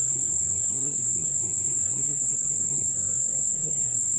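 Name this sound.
high-pitched trill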